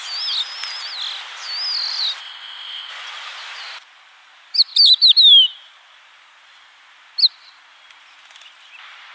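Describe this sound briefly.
Crested lark singing.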